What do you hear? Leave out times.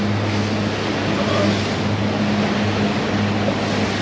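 Twin outboard motors running steadily at trolling speed, a constant low drone mixed with the rush of the boat's wake and wind.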